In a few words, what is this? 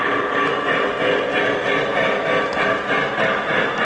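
model train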